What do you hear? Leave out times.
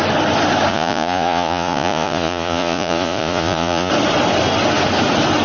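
Vertical glass washing machine of an insulating glass processing line running: its rotating brushes, blower and water pump make a steady, continuous machine noise.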